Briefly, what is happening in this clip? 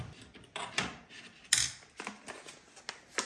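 Kraft paper spice pouch crackling as it is handled and opened, with glass jars knocking on a tray as a jar is refilled with ground spice.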